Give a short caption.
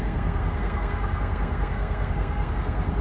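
Pakistan Railways diesel locomotive engine running steadily at the platform, a continuous deep rumble with a fast, even throb.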